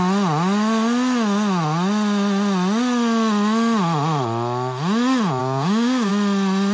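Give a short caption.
Two-stroke gasoline chainsaw cutting through a coconut palm trunk, its engine note wavering up and down as the bar loads and unloads in the cut.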